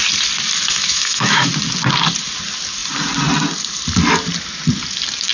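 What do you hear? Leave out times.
Eggs frying and sizzling in a skillet on a wood stove, with occasional knocks and scrapes of a metal utensil against the pan.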